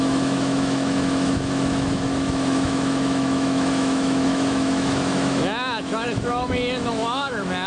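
Suzuki outboard motor running steadily at planing speed, with wind and rushing water. About five and a half seconds in, the engine sound thins and a person starts talking.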